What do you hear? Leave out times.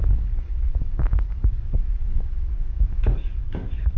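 Metal spoons scooping ravioli filling from a ceramic bowl and dabbing it onto a pasta sheet: scattered light clicks and scrapes over soft low thumps, with a faint steady hum behind.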